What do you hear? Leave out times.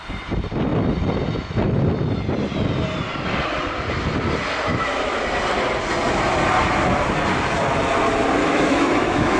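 Airliner's engines growing louder as the aircraft comes in to land and passes close by, the whine sliding down in pitch as it goes past.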